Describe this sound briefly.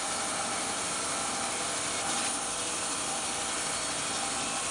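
Wood-Mizer LT50 band sawmill running, its band blade sawing lengthwise through a log.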